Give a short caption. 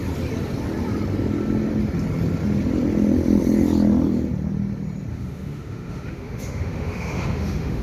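110-volt electric winch hoist on a drum loader running under load, lifting a 55-gallon drum filled with scrap metal.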